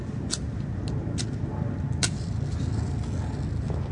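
Dry kindling sticks clicking and snapping as they are set into a teepee fire lay: four sharp clicks, the loudest a little after two seconds in, over a steady low rumble.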